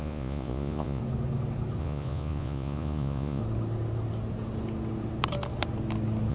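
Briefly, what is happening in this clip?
Steady low engine hum whose pitch drifts slowly.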